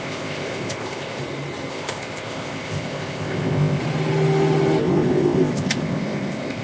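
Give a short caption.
Metal lathe running steadily, with a faint constant high whine over its hum.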